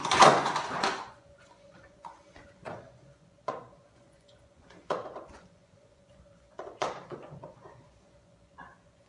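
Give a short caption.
A person moving about on a floor.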